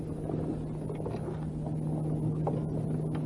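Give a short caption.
Steady low hum of an electric trolling motor holding a small fishing boat in place, with a few faint clicks as a crappie jig is handled and re-baited.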